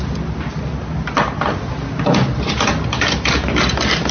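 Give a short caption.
Scattered clicks and knocks of lipo laser pad cable plugs being pushed into the sockets on the back panel of a cavitation/lipo laser beauty machine.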